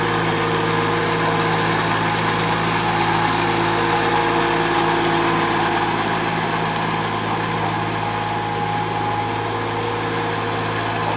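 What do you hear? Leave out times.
Compact Kubota tractor's diesel engine running steadily as it pulls a levelling board through a flooded paddy on steel cage wheels.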